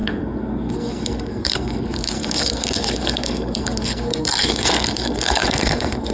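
Plastic wrapper of a baseball card pack crinkling and tearing as it is opened by hand: a run of sharp crackles starting about one and a half seconds in, loudest just past the middle.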